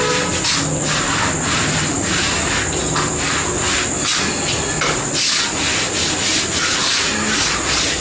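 A cloth rubbed hard in quick, irregular strokes over a freshly pasted plastic vinyl floor sheet, pressing it flat. Each stroke is a short swish, the loudest about four and five seconds in.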